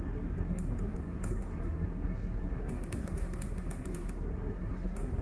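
Scattered small sharp clicks, with a quick run of about a dozen near the middle, over a steady low hum.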